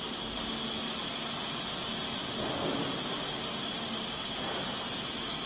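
ZM-R8650 BGA rework station's hot-air heater blowing steadily while it solders a chip in place: an even rushing hiss with a steady high-pitched whine.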